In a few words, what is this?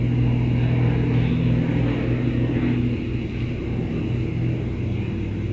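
hum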